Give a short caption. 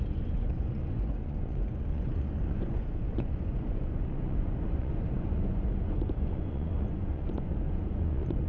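1987 Dodge Ram half-ton pickup driving steadily, with engine and road noise and wind buffeting a microphone mounted outside the cab.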